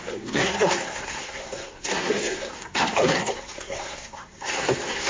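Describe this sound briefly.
Eel-like fish thrashing in shallow water, making irregular splashes that come in clusters, with a few sharper slaps among them.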